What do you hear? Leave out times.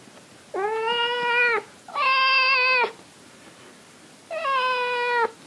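A whippet singing on its own.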